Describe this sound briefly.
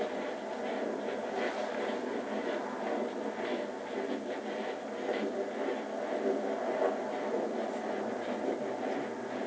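Steady rumbling noise like a vehicle in motion, thin and muffled as on a small body-worn recorder.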